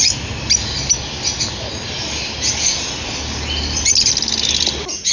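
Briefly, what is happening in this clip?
Peach-faced lovebirds chirping and squawking in a cage: a busy run of short, sharp, high calls.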